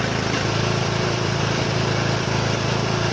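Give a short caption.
Riding-mower engine, primed with starting fluid, being turned over by its electric starter.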